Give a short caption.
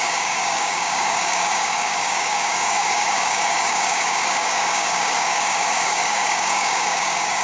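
Cutaway model of a steam locomotive cylinder and slide-valve gear running: a loud, steady whir from its moving mechanism, with no change in pace.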